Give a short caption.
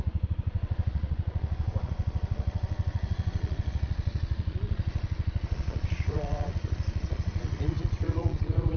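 Motorcycle engine running at low road speed.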